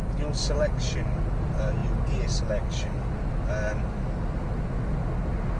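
Steady low rumble of road and engine noise inside a moving car's cabin, at a constant level while the car drives at a steady speed.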